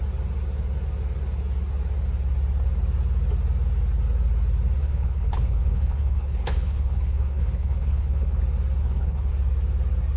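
Power soft top of a Mercedes E320 convertible closing, over a steady low hum. About halfway through come two sharp clicks about a second apart, the second louder, as the top-storage lid shuts and latches.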